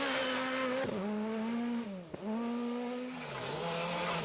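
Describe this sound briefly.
Rally cars at full throttle on a loose gravel stage, one after another: engines revving hard, the pitch climbing and dropping again and again.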